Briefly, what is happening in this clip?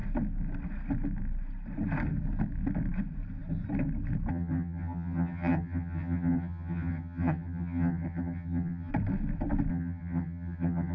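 Surf boat being rowed: water rushing past the hull and a deep rumble on the bow-mounted camera.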